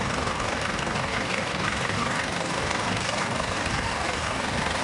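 Vintage tractor engine running steadily as the tractor drives slowly past at close range.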